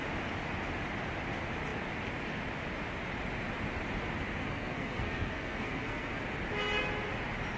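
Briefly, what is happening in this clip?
Steady city traffic noise.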